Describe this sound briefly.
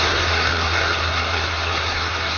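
Land Rover 2.7 TDV6 V6 turbodiesel idling steadily, running on cleaning fluid fed by an injector-cleaning machine.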